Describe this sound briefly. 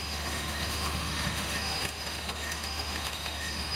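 Mobile flash butt rail welding machine welding a rail joint: a loud, continuous crackle of flashing as current arcs across the rail ends.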